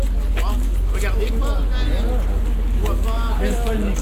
Tournai, Belgium - Sunday Flea Market
Tournai flea market on Sunday morning
Wallonie, België / Belgique / Belgien, 27 February 2022